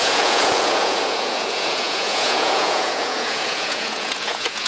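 Mercedes-Benz W140 S500's V8 engine running, heard from under the car, its sound swelling twice as it is revved. Scattered sharp clicks near the end.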